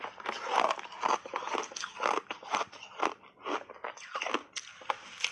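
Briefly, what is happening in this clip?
Close-miked crunching and chewing of big mouthfuls of blended shaved ice, a rapid, irregular run of crisp crunches.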